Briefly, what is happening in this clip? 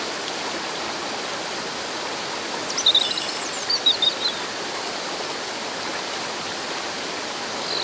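Steady rush of a shallow river flowing over rocks, a sound like rain. Several short, high bird chirps come through it now and then.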